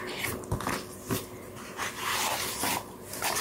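Pages of a paperback picture book being turned and smoothed flat by hand: faint paper rustling with a few light taps and brushes.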